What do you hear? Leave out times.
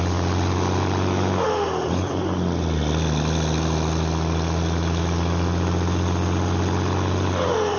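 Volvo F12 truck's turbocharged straight-six diesel running under way, heard at its vertical exhaust stack.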